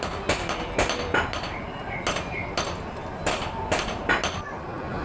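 Blacksmith's hand hammer striking metal in an uneven run of sharp, ringing clinks, often in quick pairs. The blows stop about three-quarters of the way through.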